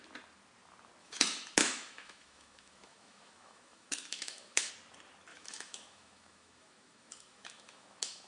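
Heavy leather work boots stomping and tapping on a painted board around a plastic model car: a series of sharp knocks and clicks, the two loudest close together about a second in, then clusters of lighter ones.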